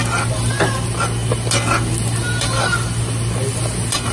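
Fry bake dough sizzling in hot oil in a pan. A metal spoon clicks against the pan every second or so while it stirs and ladles hot oil over the dough to make it puff.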